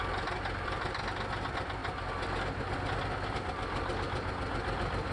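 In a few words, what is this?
diesel engine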